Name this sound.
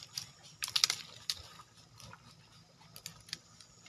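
crackling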